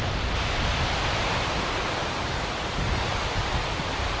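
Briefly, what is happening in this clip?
Steady rushing noise with wind rumbling on the microphone.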